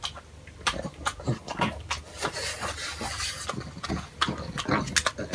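Pug chewing a cherry from a dog's pudding dessert: irregular wet clicks and smacks of its mouth, many a second.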